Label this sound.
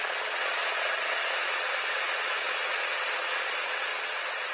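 static noise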